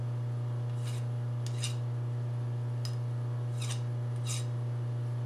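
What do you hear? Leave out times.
Hand file deburring the edges of a freshly milled metal part.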